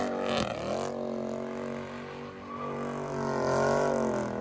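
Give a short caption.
A car engine revving hard and held high while the car slides.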